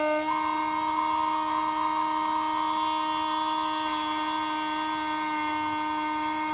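A small brushed DC motor switched on just after the start, settling within about half a second into a steady whine as it drives a miniature water pump through a rubber-band belt.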